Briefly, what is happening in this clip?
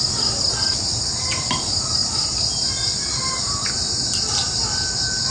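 A steady chorus of insects chirring, with a fast pulsing texture throughout. Scattered short clinks of a metal spoon against a ceramic plate sound over it.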